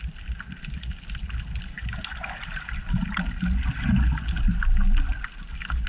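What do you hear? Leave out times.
Water moving around a GoPro in its waterproof housing in choppy surf: an uneven low rumble with heavy thumps now and then, over a steady hiss and many faint scattered clicks.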